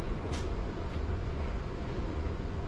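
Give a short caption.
Subway train running through a tunnel, heard from inside the passenger car: a steady low rumble of wheels and running gear.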